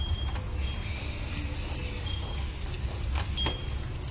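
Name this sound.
cat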